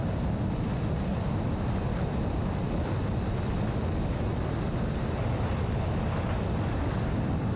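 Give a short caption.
PC-9 turboprop engine and propeller running steadily in flight, with heavy wind rush over a wing-mounted camera.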